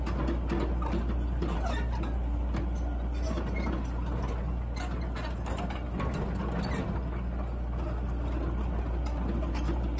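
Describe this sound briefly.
Excavator's diesel engine idling steadily.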